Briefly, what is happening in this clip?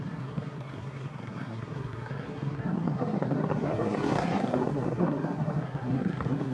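Wind buffeting the microphone over a steady low engine hum while riding a motorbike.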